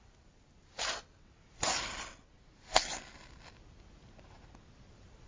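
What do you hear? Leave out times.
Cardboard phone box and its paper seal strip being handled: four short scraping, rustling noises.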